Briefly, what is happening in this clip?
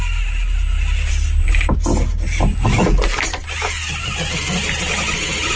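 Micro RC rock crawler's small electric motor and gear train whining under throttle as it climbs steep rock, with a few knocks from the chassis and tyres on the rock.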